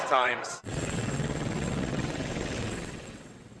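Steady engine and rotor noise from an aircraft filming from the air, with a low rumble and a thin high whine, fading away over the last second. A man's voice finishes the first second before the sound cuts in.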